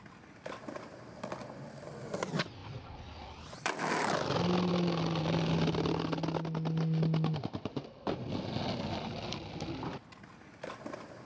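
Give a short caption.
Skateboard wheels rolling and clattering over brick pavers, with a vehicle passing.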